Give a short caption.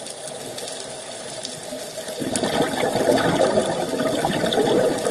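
Scuba regulator exhaust bubbles heard underwater.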